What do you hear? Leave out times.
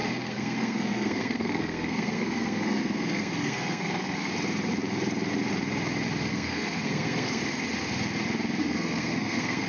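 MV-22 Osprey tiltrotor's twin turboshaft engines and proprotors running: a loud, even mechanical noise with a steady high whine on top, holding level throughout.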